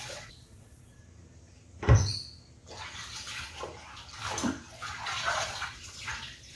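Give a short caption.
A ladle clinking in a steel wok as boiled papaya leaves are lifted out.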